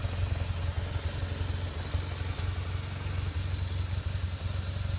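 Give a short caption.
BMW R1200GS Adventure's boxer twin engine idling steadily in neutral.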